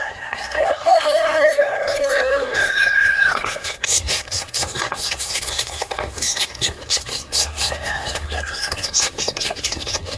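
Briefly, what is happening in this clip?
Lambs suckling hard on milk feeding bottles: a rapid run of wet sucking and slurping clicks.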